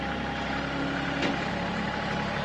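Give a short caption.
Kubota compact tractor's diesel engine running and changing speed as it is driven up onto a flatbed trailer.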